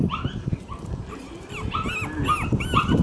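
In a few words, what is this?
puppy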